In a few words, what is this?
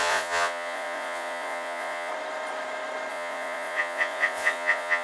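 clicks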